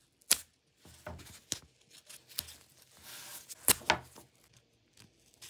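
Hand work at a workbench: several sharp clicks and knocks, the loudest about half a second in and again about four seconds in, with short scraping or rasping sounds between them.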